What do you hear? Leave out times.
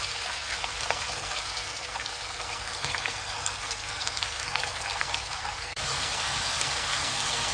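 Peeled prawns and chopped garlic sizzling in olive oil in a frying pan.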